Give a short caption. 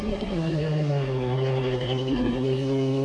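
MG Metro Cup race car's four-cylinder engine at racing revs, heard from inside the cabin.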